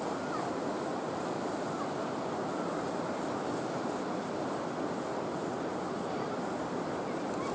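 River rapids rushing past: a loud, steady, even rush of white water.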